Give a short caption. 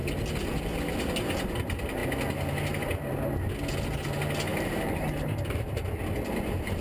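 Mitsubishi Lancer Evolution III rally car's turbocharged four-cylinder engine, heard from inside the cabin, driven hard through a stage.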